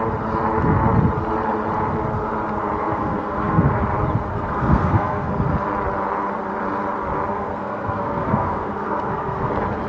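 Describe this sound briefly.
Electric bike hub motor whining at a steady pitch as the bike cruises on pavement.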